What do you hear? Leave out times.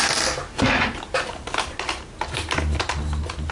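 Light clicks and knocks of small hard parts being handled on a tabletop.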